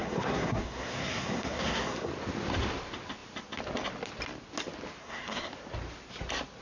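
A hand rustling a duvet, then scattered light clicks and knocks from handling and moving about.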